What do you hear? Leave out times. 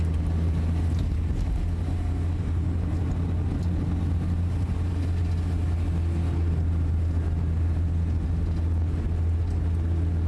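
A car driving along a road, heard from inside.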